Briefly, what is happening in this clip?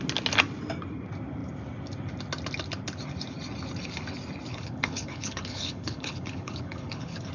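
Kitchen handling sounds: a small wire miso whisk scraping in a tub of miso and clinking against a pot of soup and metal utensils.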